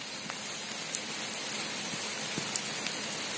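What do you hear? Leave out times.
Steady rain falling on paved ground and puddles: a dense hiss flecked with the ticks of single drops.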